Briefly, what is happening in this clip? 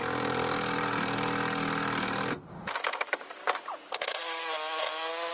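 Cordless drill driving screws through untapped factory holes in a pickup bed's sheet-metal side.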